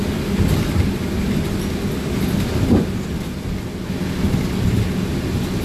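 Steady low rumble of a city bus on the move, heard from inside the cabin, with tyres on a wet road and rain on the windows. A steady engine hum fades about halfway through, and there is a brief bump about three seconds in.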